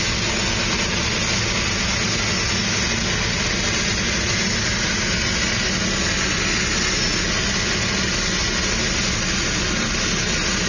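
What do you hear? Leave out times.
Pushback tug's engine running steadily under load as it pushes an airliner back by a towbar on the nose gear, heard from inside the tug's cab, with a deep rumble and hiss.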